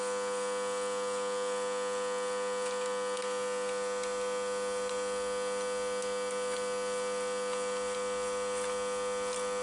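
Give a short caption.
Steady electrical mains hum with a few light clicks as the compression tester's adapter is handled and screwed into a spark-plug hole.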